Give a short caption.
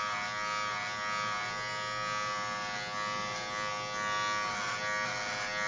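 Philips Norelco MG9000 Prestige cordless trimmer running with its wide trimmer head fitted, a steady electric buzz as it is passed over chest hair.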